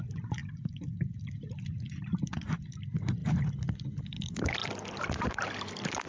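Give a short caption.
Muffled underwater sound picked up by a camera held below the surface: a steady low rumble of water moving around the housing.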